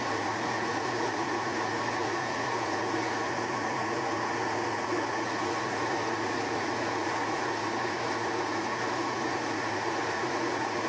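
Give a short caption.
Small automatic soymilk-making machine running: a steady machine hum with several held tones over a constant hiss.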